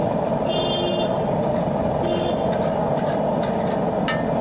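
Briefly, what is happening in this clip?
Flat metal spatula scraping and clacking on a large iron tawa as egg bhurji is stirred, chopped and piled, in irregular quick strokes. A steady loud roar runs underneath.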